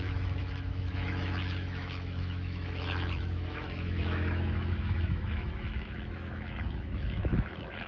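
Propeller aircraft flying overhead: a steady, low engine drone.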